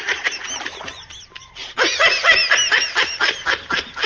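A person laughing in two runs of quick, pitched ha-ha pulses, the second louder run starting about two seconds in.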